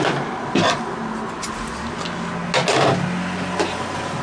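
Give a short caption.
Electric domestic sewing machine stitching at a steady speed.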